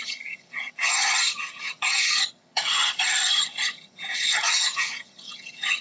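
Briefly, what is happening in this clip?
Jaguar giving its hoarse sawing call.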